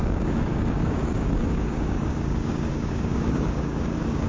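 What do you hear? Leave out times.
Triumph Bobber Black's 1200 cc parallel-twin engine running steadily at motorway cruising speed, about 75–80 mph, under a constant rush of wind noise.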